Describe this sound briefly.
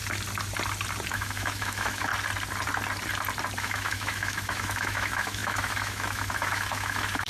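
Breaded food deep-frying in hot oil: a steady, dense crackle and fizz of bubbling.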